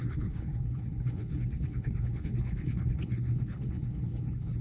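A red wax crayon rubbing back and forth on paper, colouring in an area with a steady run of quick, short strokes.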